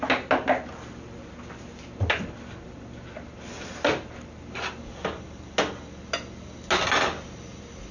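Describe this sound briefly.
Kitchen bowls, pans and utensils clinking and knocking in scattered sharp strikes.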